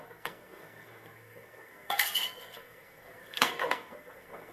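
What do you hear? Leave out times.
A metal spoon clanking and scraping against the inside of a metal pressure cooker as the contents are stirred: irregular clinks, some sharp and loud, with scrapes and short pauses between.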